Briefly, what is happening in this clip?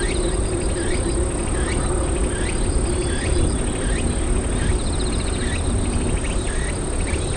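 Insects calling from the grass and rice fields.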